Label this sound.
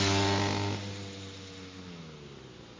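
motorized bicycle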